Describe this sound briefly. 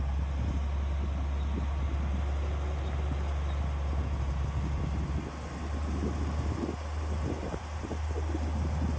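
Komatsu D53A crawler dozer's diesel engine running under load with a steady low drone, while the blade pushes a pile of soil and rocks.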